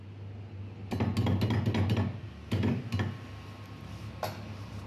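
Kitchen utensils and dishes clattering: a burst of clinks and knocks about a second in, a shorter burst near three seconds and a single knock near the end, over a steady low hum.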